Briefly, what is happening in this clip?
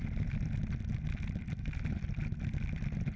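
Mountain bike riding down a rough, stony grass track: a steady low rumble of tyres and wind on a handlebar-mounted camera's microphone, with frequent small rattles and clicks from the bike going over bumps.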